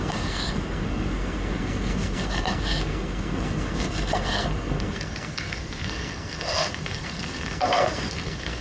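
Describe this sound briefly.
Knife slicing strawberries on a wooden cutting board, a few soft taps of the blade on the board.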